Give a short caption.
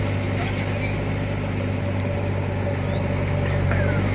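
JCB backhoe loader's diesel engine running steadily while the backhoe digs soil, with scattered short high chirps over the engine note.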